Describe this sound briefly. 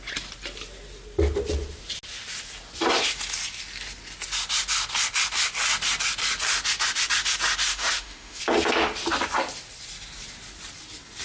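A white cloth rubbed quickly back and forth over wooden knife handle scales and the steel tang, wiping them clean in runs of short even strokes. A few louder knocks come in between as the pieces are handled.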